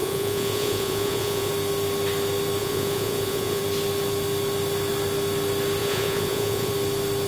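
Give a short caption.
A steady electrical-sounding hum holding one constant tone, with a few faint taps and scuffs from climbing on steel pallet racking.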